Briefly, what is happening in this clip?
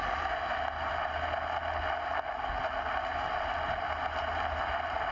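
American Pacemaker 20x192 engine lathe turning a large hydraulic cylinder while a TPG 432 carbide insert cuts a weld bevel.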